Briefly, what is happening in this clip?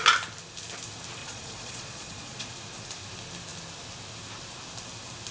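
Food frying in a pot with a steady sizzle, and a spoon scraping and clinking against the pot in repeated bouts of stirring.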